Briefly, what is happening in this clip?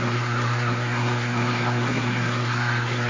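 Reef aquarium sump running: water splashing and trickling steadily through the sump, over a steady low hum.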